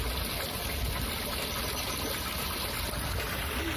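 Steady outdoor hiss with wind rumbling unevenly on the microphone.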